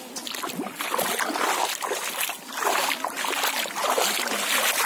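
Shallow river water splashing and sloshing unevenly as someone wades through it.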